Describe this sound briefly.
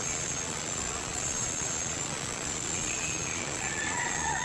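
Steady, high-pitched drone of insects in tropical farmland.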